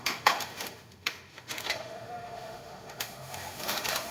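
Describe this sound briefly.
Irregular plastic clicks and taps as panel-mount pilot lamps and their plastic locking rings are handled and fitted against a sheet-metal panel door.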